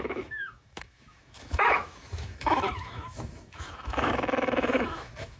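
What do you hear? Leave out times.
A very young mixed-breed puppy crying in short, repeated calls with pauses between them, a few of them much louder than the rest.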